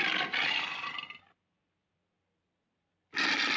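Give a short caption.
Recorded tiger roars and growls: one short call.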